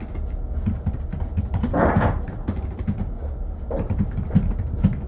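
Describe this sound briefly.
Typing and clicking at a computer keyboard and mouse.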